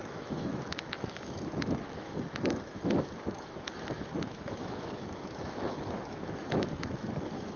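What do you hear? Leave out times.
Mountain bike rolling along an asphalt road, with a steady run of short rattling clicks from the bike and gusty wind rushing over the phone's microphone.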